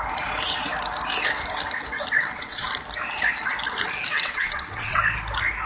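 Chorus of frogs calling at a pond during mating, many overlapping croaking calls that grow denser about halfway through.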